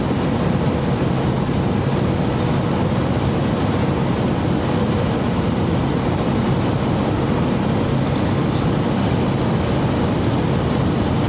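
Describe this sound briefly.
Steady road and engine noise of a car driving at highway speed, heard from inside the cabin.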